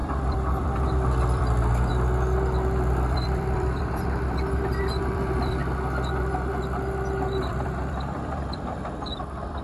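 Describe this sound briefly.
Heavy diesel engine of earth-moving machinery running continuously, its note swelling and easing as the load changes.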